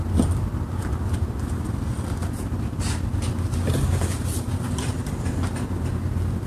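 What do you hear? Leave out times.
Grey PVC pipe and black plastic fittings being handled and pushed together on a worktable: scattered light clicks, scrapes and taps.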